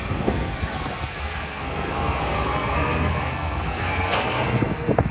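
A passing vehicle: a steady rushing noise with a low hum that swells through the middle and drops away about four and a half seconds in, with wind buffeting the microphone at the start.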